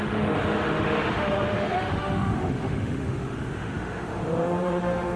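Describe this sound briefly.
Strong wind buffeting the microphone, a steady rough rumble, with faint pitched sounds in the background.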